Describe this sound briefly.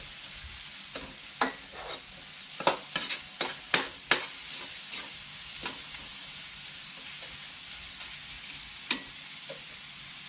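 Curry powder and garam masala frying in oil in a pan, a steady sizzle.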